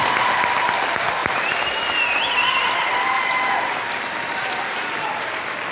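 Crowd applauding the newly declared graduates, with a couple of high wavering whistles about one and a half seconds in and again near the end.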